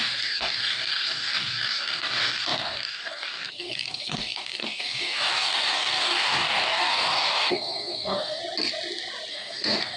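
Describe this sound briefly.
Fried rice sizzling in a hot pan while it is stirred with a spatula, with a few sharp knocks of the utensil on the pan.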